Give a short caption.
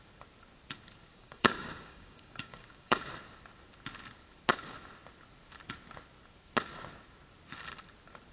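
Fireworks going off overhead.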